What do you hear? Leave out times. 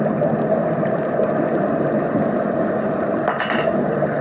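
Steady muffled underwater drone as picked up through an action camera's waterproof housing.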